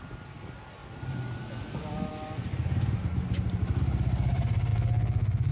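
A motor vehicle's engine running with a low, even pulsing, growing louder as it draws near and loudest about four and a half seconds in.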